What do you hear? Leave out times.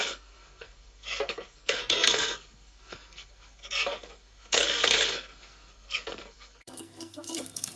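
A stainless steel bowl is pawed about on a wooden floor, giving a string of irregular metallic knocks and short scrapes.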